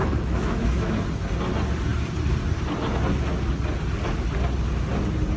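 1937 Ford fire truck's flathead V8 running as the truck drives slowly across grass, a steady low rumble heard under crackling noise, with a sharp crack right at the start.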